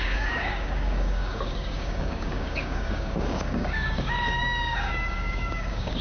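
A rooster crowing once, a single drawn-out call a little past the middle, over a steady low rumble.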